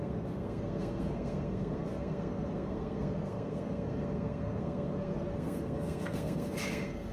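Steady whir of an electric fan motor with a steady hum that stops with a click about six and a half seconds in.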